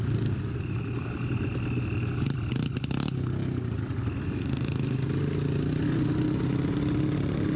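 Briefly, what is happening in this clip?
ATV (quad bike) engine running as it is ridden along a dirt trail, its pitch rising and falling with the throttle.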